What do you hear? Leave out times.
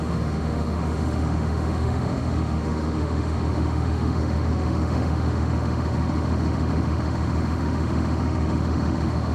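The Cummins ISC straight-six diesel of a 1999 Nova Bus RTS transit bus, heard from on board, running steadily under way.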